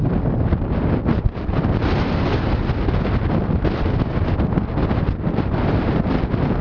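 Wind buffeting the microphone of a camera worn by a downhill skier, a steady loud rush, mixed with skis hissing and scraping over groomed snow.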